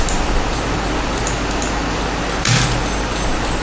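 A few faint clicks, then one sharp click nearly three seconds in, from working a computer's mouse and keys while editing the timeline, over a faint steady hum.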